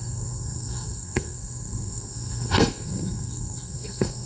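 Foam-padded sparring swords striking in a foam-fighting bout: three sharp hits about a second and a half apart, the middle one much the loudest. Under them runs a steady high drone of insects.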